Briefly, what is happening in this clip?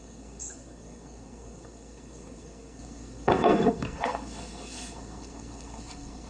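Dishware handled on a kitchen counter.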